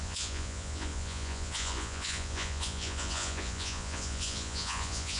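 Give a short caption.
Eating sounds: irregular small clicks and crackles of chewing and of shell-on shrimp being handled and peeled by hand, over a faint steady low hum.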